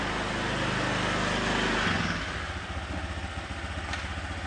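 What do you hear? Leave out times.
Motorcycle engine running.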